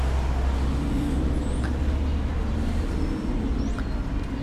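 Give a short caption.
Street traffic.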